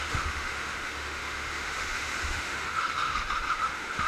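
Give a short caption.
Go-kart engine heard from onboard, its note rising along the straights and dropping into the corners, over and over through a lap.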